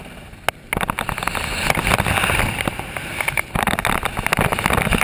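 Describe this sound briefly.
Water rushing and spraying around a slalom water ski and against a chest-mounted camera, with wind buffeting the microphone, as the skier is towed behind a boat.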